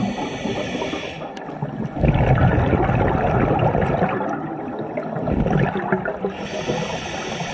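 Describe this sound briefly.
Scuba diver breathing underwater through a regulator.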